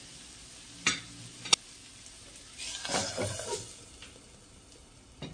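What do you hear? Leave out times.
Zucchini pancakes sizzling in oil in a stainless steel frying pan.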